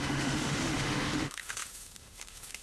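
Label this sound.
stand mixer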